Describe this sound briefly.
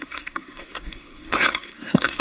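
Ice-climbing tools striking a frozen waterfall: a series of sharp cracking hits as the picks bite and chip the ice.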